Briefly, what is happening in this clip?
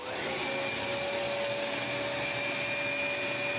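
Hoover SmartWash Advanced Pet upright carpet cleaner switched on.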